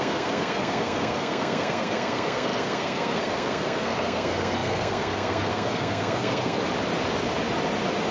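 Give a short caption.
Waterfall rushing: a steady, even wash of falling water with no breaks or changes.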